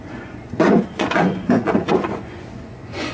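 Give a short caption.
Metal parts of a pinball machine's chime box being handled and fitted by hand.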